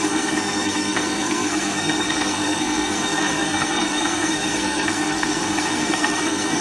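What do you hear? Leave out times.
Metal lathe running steadily with a steady hum while a brass knob spinning in it is sanded by hand.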